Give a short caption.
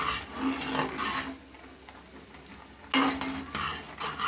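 Flat metal spatula stirring and scraping a thick, grainy kalakand mixture of curdled milk and sugar in a metal pot, in repeated strokes as it cooks down on high flame.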